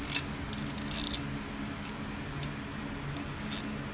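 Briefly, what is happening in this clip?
A few scattered light clicks from hands handling small plastic parts against a bicycle frame, over a steady low hum.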